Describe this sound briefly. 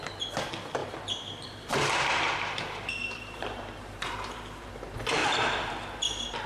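Real tennis rally: the solid, cloth-covered ball is struck by wooden rackets and slaps off the court's walls and floor. Sharp, irregular impacts ring out one after another, each echoing in the enclosed court.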